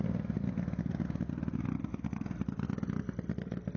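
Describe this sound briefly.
Rally car engine running steadily.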